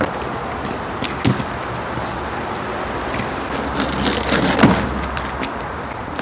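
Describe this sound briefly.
Cardboard boxes being handled and shifted.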